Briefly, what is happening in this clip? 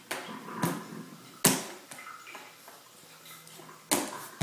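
A baby playing with a small object in a foam floor seat, making a series of sharp knocks and taps, about eight of them at uneven intervals.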